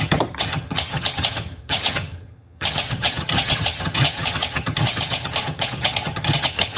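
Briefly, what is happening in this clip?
1934 Corona Sterling flat-top manual typewriter being typed on.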